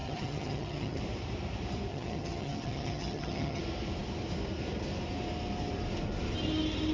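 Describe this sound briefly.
Ricoh C751 colour production printer running steadily with a faint hum, printing sheets out into its output tray.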